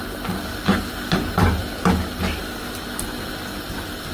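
Spatula knocking and scraping against a frying pan while stirring a thick creamy shrimp and mussel sauce: about five sharp clicks in the first two and a half seconds, then quieter stirring.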